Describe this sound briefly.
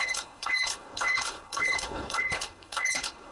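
Hydraulic shop press bottle jack being pumped to bring the ram down onto a clutch pressure plate.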